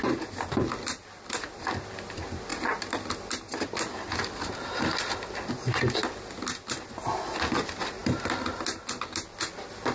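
Irregular clicks and taps of hard plastic and small metal parts being handled as the disassembled angle grinder's rear housing is worked on with multimeter probes in hand.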